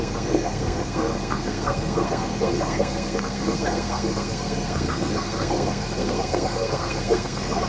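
Aquarium aeration bubbling: a steady run of small irregular bubbling and patter over a low steady electrical hum.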